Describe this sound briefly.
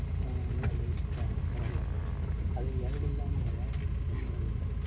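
Safari jeep's engine idling steadily as a low rumble, with people talking quietly over it.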